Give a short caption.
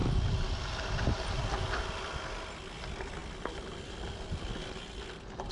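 Wind buffeting a GoPro action camera's microphone while a Giant TCX gravel bike on 38 mm WTB Riddler tyres rolls over a rough dirt trail, with a constant tyre rumble and irregular rattles and knocks from the bike over bumps.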